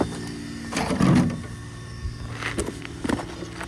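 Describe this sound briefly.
Axial SCX6 1/6-scale RC rock crawler's electric motor and drivetrain whining steadily at crawling speed as it climbs over rocks. Scattered clicks and knocks of the truck on rock run through it.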